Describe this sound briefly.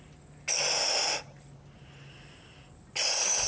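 A child blowing hard into the nozzle of a balloon-powered toy race car to inflate its balloon.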